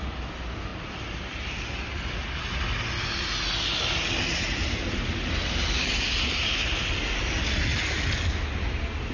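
Cars driving along a snow-covered street, their tyres hissing through the snow and slush, with two passes swelling about three and a half and six and a half seconds in over a steady low rumble.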